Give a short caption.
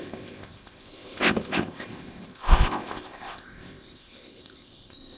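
A few sharp knocks and thumps against a fishing kayak as a netted bass and gear are handled.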